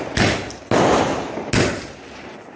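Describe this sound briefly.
Diwali fireworks going off.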